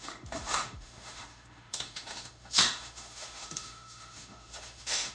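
Cardboard cat-food tray being worked by hand: rustling and creasing, with a few sharp crackles and pops as its folded tabs are pushed out, the loudest about three seconds in.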